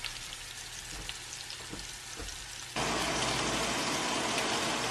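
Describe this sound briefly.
Steaks searing in a cast iron skillet, a steady sizzle with small crackles.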